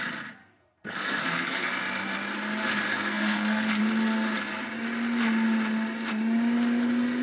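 Preethi mixer grinder's motor running at full speed, grinding dry-roasted spices with a little water into a paste in its steel jar. A short first burst dies away about half a second in, then the motor starts again and runs steadily.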